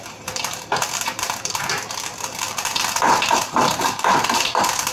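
Mustard seeds and urad dal crackling in hot oil in a kadai as a tempering is fried. A perforated metal ladle stirs and knocks against the pan several times between about three and five seconds in.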